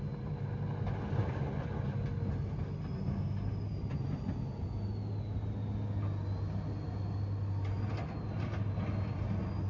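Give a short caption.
Hitachi EX200 excavator's diesel engine running steadily under load, with a high whine that rises and falls as the machine works. Clusters of clattering knocks come several times: rocks falling and scraping in the bucket and the truck bed.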